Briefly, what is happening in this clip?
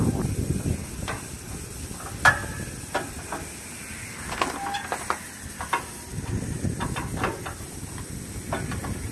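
Scattered metallic clicks and clanks of hand tools and steel brake parts as shoes and return springs are worked into place on a semi-trailer drum brake.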